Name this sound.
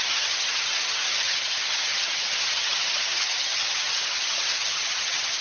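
stream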